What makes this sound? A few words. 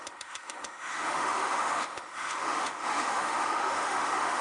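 forge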